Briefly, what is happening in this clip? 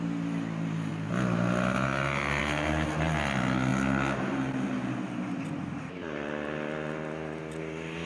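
Motorcycle engines revving as several bikes ride past one after another. Each rises in pitch as it accelerates and falls away as it passes.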